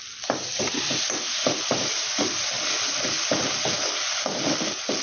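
Hot oil sizzling in a metal kadhai with a tempering (phodni) of mustard seeds, cumin, curry leaves and chilli-garlic paste, as a spatula stirs in turmeric with quick repeated scraping strokes against the pan. The sizzling gets louder about half a second in, once stirring starts.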